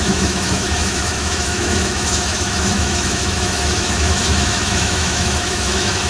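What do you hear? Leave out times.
A steady low rumbling drone with a constant hum over it, swelling slightly a couple of times.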